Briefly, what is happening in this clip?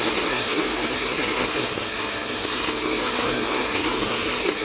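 Freight train of covered hopper wagons approaching and running past on the near track.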